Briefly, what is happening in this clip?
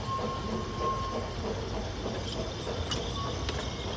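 Double Fairlie narrow-gauge steam locomotive 'Merddin Emrys' pulling away.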